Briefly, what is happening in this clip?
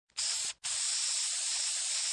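Aerosol spray-paint can spraying in hissing bursts that start and stop sharply.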